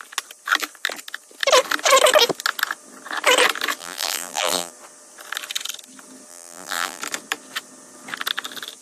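Irregular clicks, scrapes and rustles of a hard drive's circuit board being handled and pressed back onto the drive's metal casing, with a sharp click near the end.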